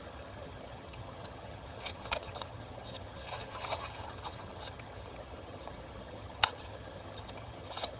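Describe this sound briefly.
Origami paper being folded and creased by hand: faint, intermittent crisp crackles and ticks of paper, coming in short clusters.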